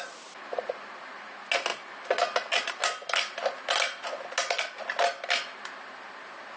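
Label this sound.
tin snips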